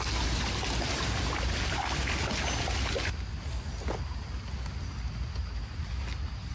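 Shallow floodwater splashing and sloshing as something wades through it, dense for about three seconds and then dropping to a few light splashes, over a low rumble of wind or handling on the microphone.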